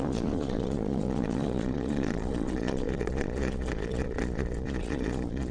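Steady wind rumble on a handlebar-mounted camera's microphone as a road bike rolls along a road, mixed with tyre and road noise and scattered small clicks and rattles.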